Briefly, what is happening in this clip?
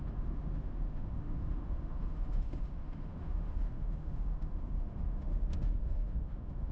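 Steady low rumble of a car's engine and tyres, heard from inside the cabin while driving along a city street.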